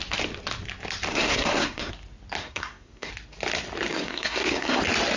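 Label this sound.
snack bag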